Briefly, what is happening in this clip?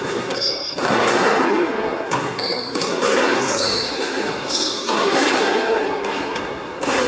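A squash rally.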